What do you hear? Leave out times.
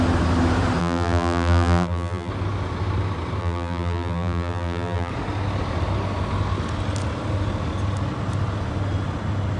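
Engine idling steadily with a low, even throb.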